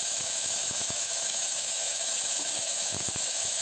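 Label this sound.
frying onions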